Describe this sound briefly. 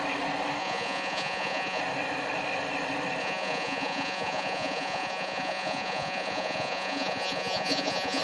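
Homemade circle cutter in a drill press cutting a circular groove into a metal plate: a loud, steady metallic squeal made of many ringing tones.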